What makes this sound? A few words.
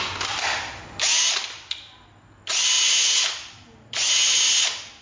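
cordless drill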